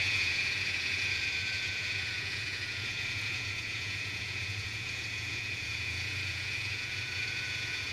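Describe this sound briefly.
Snowmobile running steadily while riding along a packed snow trail.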